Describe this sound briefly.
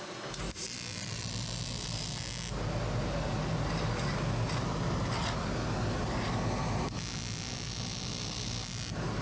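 TIG welding arc on aluminium while tack welds are laid.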